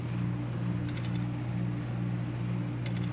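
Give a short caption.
A loud, steady mechanical hum from an unseen running machine.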